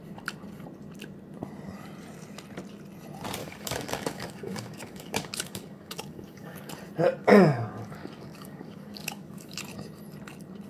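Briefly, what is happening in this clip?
Close-miked chewing and biting of a soft chicken wrap, with many small mouth clicks.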